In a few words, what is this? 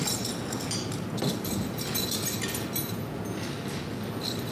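clinks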